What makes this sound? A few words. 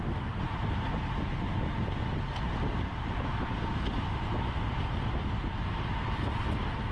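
wind noise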